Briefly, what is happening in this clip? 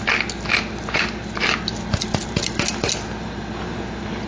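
Hand-twisted pepper mill grinding black pepper.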